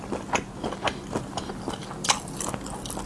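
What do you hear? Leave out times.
Close-miked chewing and biting of cold spicy noodles with crunchy young radish greens and fried dumpling: wet mouth clicks and crunches.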